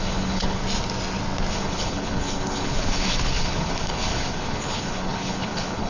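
Outdoor woodland ambience: light rustling and scattered small ticks, with a few brief high-pitched chirps every second or two.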